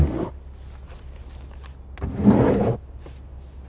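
A short rustling scrape about two seconds in, lasting under a second, as a folder is taken up from a desk.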